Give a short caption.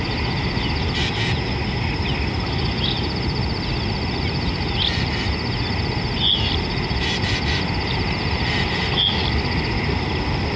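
Riverbank ambience.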